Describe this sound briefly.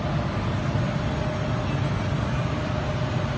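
Tea winnowing machine running: its blower fan makes an even rushing noise with a constant mid-pitched tone, unchanging throughout.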